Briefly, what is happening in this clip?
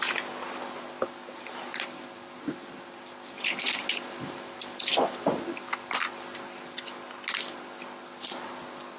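Scattered small clicks and rustles from a person moving close to a lapel microphone, over a faint steady hum.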